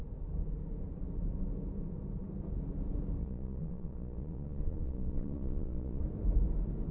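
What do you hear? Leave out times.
Low, steady rumble of a car driving slowly: engine and tyre noise.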